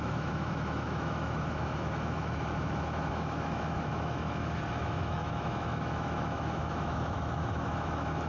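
125 cc motorcycle engine running steadily at light throttle, cruising at about 60 km/h in sixth gear, heard from on the bike. The note holds even with no revving or gear change.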